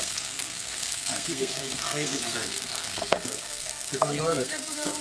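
Sliced onions sizzling in hot oil in a wide metal pan, stirred with a spatula that gives a couple of sharp scrapes against the metal.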